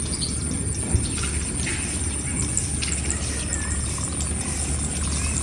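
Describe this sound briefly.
Outdoor background.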